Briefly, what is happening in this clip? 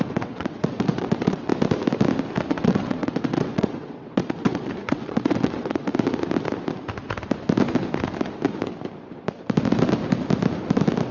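Aerial fireworks.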